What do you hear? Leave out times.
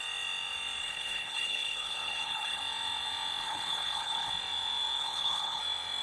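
Hamaan HMTI-2000 cordless portable tyre inflator running while it pumps up a car tyre: a steady small-compressor whine with several high tones.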